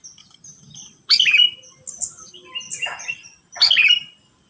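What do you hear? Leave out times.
Sooty-headed bulbul (kutilang) calling as a decoy bird: a string of sharp high chirps and short call phrases.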